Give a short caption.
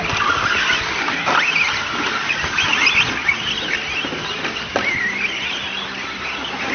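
Several 1/10-scale radio-controlled 4x4 short-course trucks racing on dirt, their electric motors whining high and rising and falling in pitch as they accelerate and slow for corners.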